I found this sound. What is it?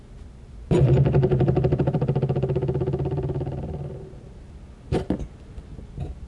Spoon on Table
Spoon on a table
dishe, Spoon, Table